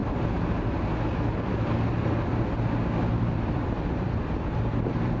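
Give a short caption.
Passenger ferry's engines droning steadily under way, with the rush of the churning wake, heard from the open stern deck.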